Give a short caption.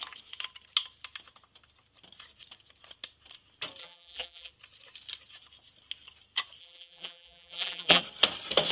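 Sheet-metal hard-drive caddy being handled and fitted into a Power Mac G4's case.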